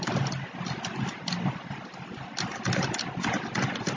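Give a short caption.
Typing on a computer keyboard: a few separate keystrokes.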